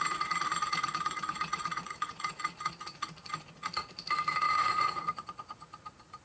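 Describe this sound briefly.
Wiz-z-z-er friction-wound spinning top whirring on a hard surface with a steady tone.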